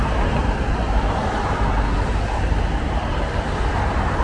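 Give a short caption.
City road traffic in the rain: a steady hiss of vehicles passing on wet road over a continuous low rumble.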